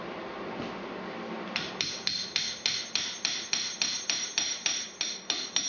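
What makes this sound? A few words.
hammer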